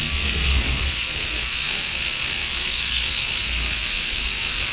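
Steady forest ambience: a constant hiss and low rumble, with a few faint bird chirps.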